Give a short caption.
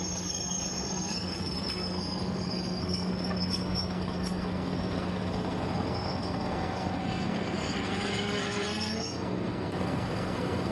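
A diesel-hauled passenger train rolling slowly past at close range, the locomotive's engine running steadily under the sound of the wheels on the track.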